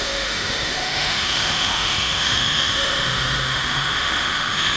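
Small electric rotary grinding tool whining steadily as its abrasive bit grinds the plastic edge of a SIM card, growing louder about a second in.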